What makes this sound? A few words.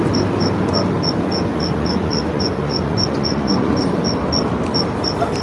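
chirping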